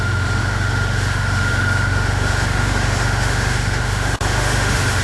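A motor vehicle's engine running steadily, with a fast even low pulse and a thin steady whine above it. The sound drops out for an instant about four seconds in.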